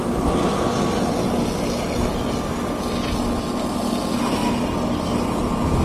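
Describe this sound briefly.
Garden hose spraying water onto a running heat pump outdoor unit: a steady hiss of spray over the steady hum of the compressor and condenser fan.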